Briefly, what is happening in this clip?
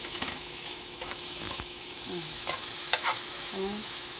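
Vegetables and chicken sizzling in a frying pan as they are stirred with a metal fork, with sharp irregular clicks of the fork striking the pan.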